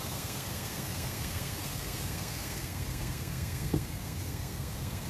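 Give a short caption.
Storm runoff cascading down a rock face in a steady rush of water, with a low rumble underneath.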